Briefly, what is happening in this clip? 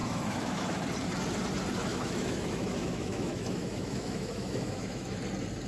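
Paddy-cleaning fan (winnower) running steadily, blowing the chaff out of the paddy as the grain pours through it.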